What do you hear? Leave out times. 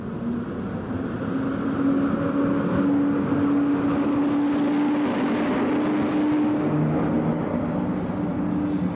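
An EP07 electric locomotive and its passenger carriages pass by. The locomotive's steady hum rises slightly in pitch as it draws level.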